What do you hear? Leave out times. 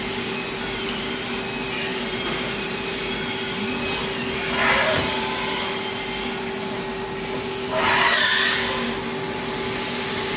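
SL 30 CNC lathe running with its spindle turning a part under a coolant spray: a steady machine whir with a hum and coolant hiss.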